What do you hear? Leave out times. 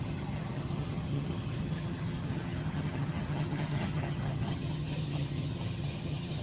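Norfolk Southern double-stack intermodal train's container cars rolling past: a steady, loud rumble of steel wheels on the rails.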